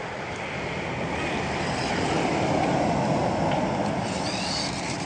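Small toy radio-controlled car driving over concrete, a rushing noise that swells as it comes near about halfway through and then eases off.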